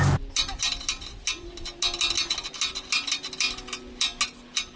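Breaker bar and spark-plug socket clicking and ticking irregularly, several light metallic clicks a second, as the just-loosened spark plug is unscrewed from a Honda GX390 engine. A brief burst of handling noise comes right at the start.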